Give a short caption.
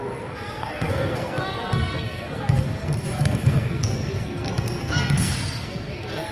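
A basketball being dribbled on a hardwood gym floor, the bounces mixed with spectators' and players' voices echoing around the gymnasium.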